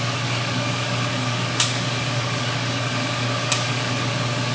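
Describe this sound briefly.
A steady low hum in a kitchen, with a few sharp knocks and clinks of dishes and cookware being handled.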